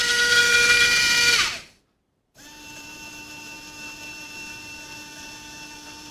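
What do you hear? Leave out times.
Small electric motors whirring in three separate runs as the soup-can mechanism lowers its disco ball inside and closes the lid; the first run is much louder and hissier, the later two quieter and steady.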